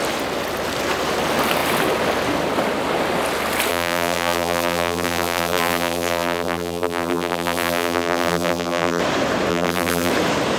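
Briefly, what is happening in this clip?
Outboard boat engines running at speed, a steady low drone under the rush of spray, waves and wind.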